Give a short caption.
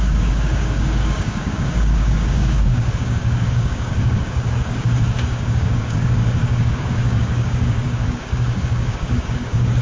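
An engine running steadily, a low rumble with a constant hum.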